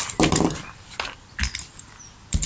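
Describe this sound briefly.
A clear plastic bag crinkling and rustling as a pack of plastic-handled nail-art brushes is pulled out of it.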